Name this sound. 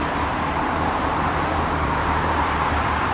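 road traffic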